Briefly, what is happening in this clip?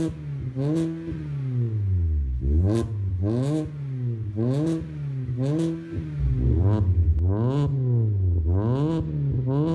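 2016 Mazda 3's engine blipped repeatedly in Park through an aftermarket full exhaust system with dual exits.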